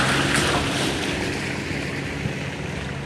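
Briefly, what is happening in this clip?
Nissan Patrol 4x4 driving through a muddy, water-filled track past the camera.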